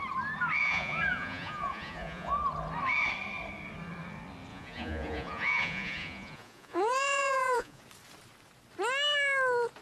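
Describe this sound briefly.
Kittens meowing.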